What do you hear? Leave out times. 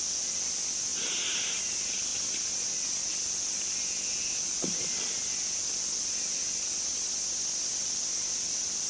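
Steady chorus of crickets or other insects, a continuous high-pitched drone, with a few faint short chirps scattered through it.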